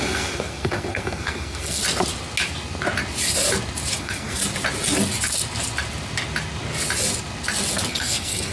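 Hand-tying a cast net mesh: net twine rustling as it is drawn through with a netting needle and pulled into a knot over a wooden mesh gauge, with scattered light clicks and soft rustles.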